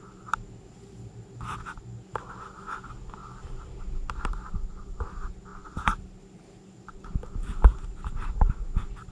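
Raccoon eating at close range from plates of food: irregular scratchy chewing and scraping with scattered sharp clicks, and a run of low thumps about seven and a half to eight and a half seconds in.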